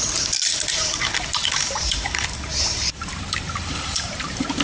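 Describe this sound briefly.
Close-up eating of cooked crab: shell pieces cracking and crunching between the teeth, with wet chewing, sucking and lip smacks in an irregular run of sharp clicks, a few of them much louder.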